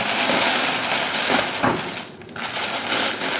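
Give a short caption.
Plastic mailer bag crinkling and rustling as it is handled and the wrapped packages inside are pulled out.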